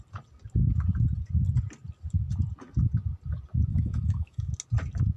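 Irregular low thumps and scattered light clicks as a freshly caught dalagang bukid (yellowtail fusilier) is gripped and unhooked by hand.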